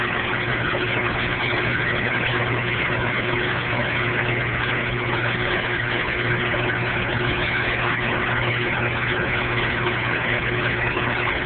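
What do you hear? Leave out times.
Aquarium filter pump running: a steady hum under an even hiss.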